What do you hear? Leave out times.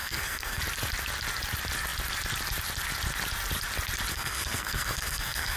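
Egg frying in a pan: a steady sizzle with dense, irregular crackling pops as bubbles burst in the white.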